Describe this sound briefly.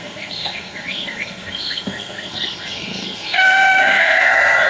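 Small birds chirping throughout.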